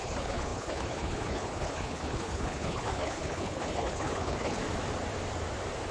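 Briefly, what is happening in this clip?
Steady splashing and watery hiss of an indoor swimming pool as a child kicks along on a foam kickboard.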